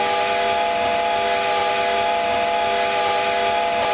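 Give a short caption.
Five-chime steam whistle of the JNR C57-1 steam locomotive blowing about seven blasts, several tones sounding together as one chord over steam hiss.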